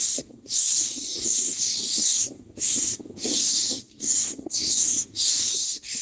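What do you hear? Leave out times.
Common myna nestlings begging for food.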